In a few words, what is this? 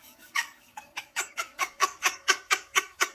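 water splashing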